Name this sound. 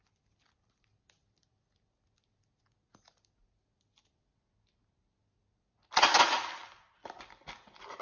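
cardboard box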